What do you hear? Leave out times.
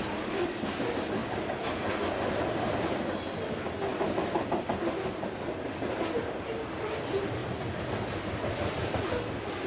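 Loaded coal hopper cars of a freight train rolling past, their steel wheels running on the rails with a steady din and many sharp repeated clicks.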